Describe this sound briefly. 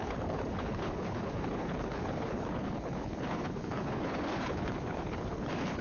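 Wind buffeting the phone's microphone over the steady noise of a moving glass-bottom boat's engine and the water it runs through.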